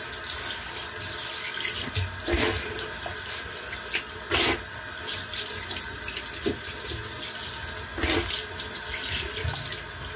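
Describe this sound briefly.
Tap water running into a bathroom sink, with scattered splashes and knocks as the face is rinsed after a straight-razor shave.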